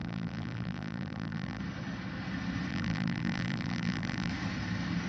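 Steady low engine rumble with a steady hum, heard from inside a car, growing slightly louder after the middle.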